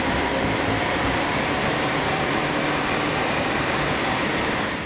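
BMW X3 20d's four-cylinder turbodiesel running hard on a chassis dynamometer, its engine, tyres and rollers making a loud, steady noise. The noise drops away quickly near the end.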